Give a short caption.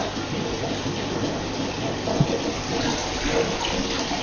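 Water running down a PVC overflow pipe and splashing into the aquarium tier below, a steady splashing and trickling, with bubbling around the standpipe as it is adjusted underwater.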